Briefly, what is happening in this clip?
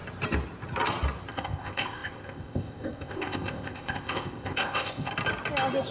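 An antique hand-operated metal cherry pitter being worked stroke after stroke, its plunger pushing pits out of fresh cherries with irregular metallic clanks, clicks and squeaks. The mechanism is dry and squeaky, in the owner's words in need of oil.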